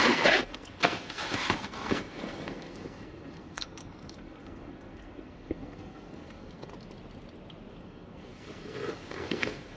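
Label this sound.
scraping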